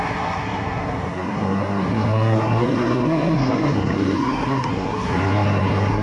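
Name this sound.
truck engine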